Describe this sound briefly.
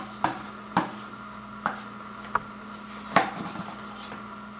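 Handling noise: small, irregular plastic clicks and taps from hands working the LED bulb's remote control and its box, over a steady faint hum.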